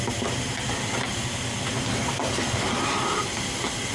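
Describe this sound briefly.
Scattered light clicks and taps at irregular intervals.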